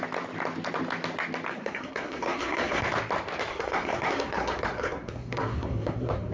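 A small group of people clapping by hand, a scattered run of claps that thins out near the end. The acoustic guitar's last chord rings out under the first couple of seconds.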